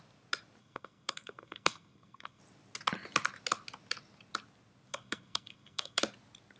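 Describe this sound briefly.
Typing on a computer keyboard: irregular key clicks, some single and some in quick runs.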